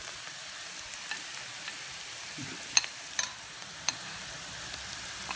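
Sliced onions sizzling in oil in a black iron kadai, a steady frying hiss, with a few sharp clicks about halfway through as a metal spatula works them.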